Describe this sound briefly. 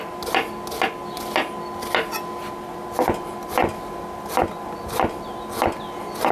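Chef's knife dicing onions on a bamboo cutting board.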